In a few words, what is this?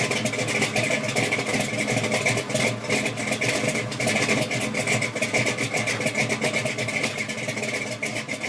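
car engine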